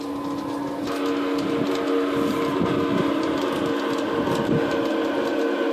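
LGB garden-railway model of a Rhaetian Railway Ge 4/4 III electric locomotive running with its Dietz sound module, giving a steady two-note electric hum that grows louder about a second in. Two sharp clicks come near the middle.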